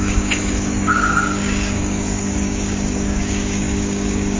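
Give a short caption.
Steady hum of a running motor, made of several even tones.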